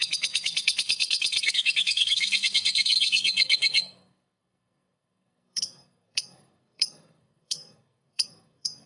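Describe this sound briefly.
Lovebird calling in its 'ngekek' style.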